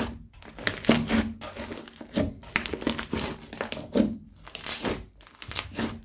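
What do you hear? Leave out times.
Crunchy slime studded with foam beads being squeezed and kneaded by hand, giving dense crackling and crunching.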